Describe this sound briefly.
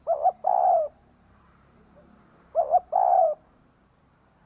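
Female spotted dove cooing.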